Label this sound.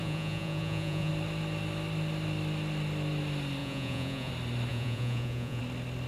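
motor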